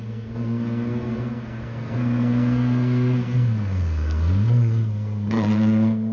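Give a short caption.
Small rally hatchback's engine driven hard around a tight slalom: the revs climb on each acceleration and fall sharply as the driver lifts off for the next turn, several times over.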